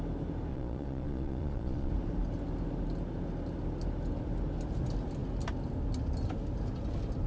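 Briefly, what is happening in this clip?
Car driving on a rough, patched lane, heard from inside the cabin: a steady engine and tyre rumble.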